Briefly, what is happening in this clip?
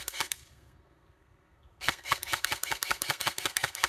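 KWA SR10 electric airsoft rifle (AEG) firing.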